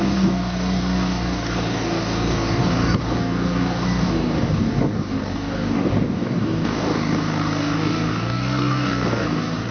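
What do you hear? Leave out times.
Porsche 991.2 Turbo S twin-turbo flat-six running at a steady idle through its exhaust, the note wavering slightly a few times.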